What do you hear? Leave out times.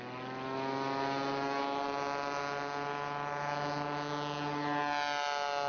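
Light single-engine propeller plane's piston engine and propeller at full power for a short takeoff run.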